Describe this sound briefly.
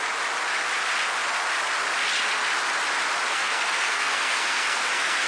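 Ducati 848 L-twin sportbike running at speed on a racetrack, heard as a loud, steady rush of wind and engine noise.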